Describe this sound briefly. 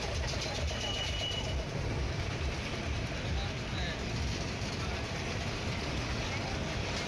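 Wind buffeting a phone's microphone on a fast-spinning fairground ride, as irregular low rumbling gusts throughout, over a steady din of fairground noise and voices.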